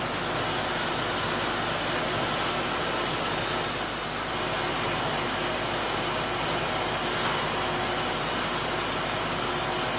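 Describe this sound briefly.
Steady mechanical din of a Wood-Mizer LT50 band sawmill running, with no breaks or distinct knocks.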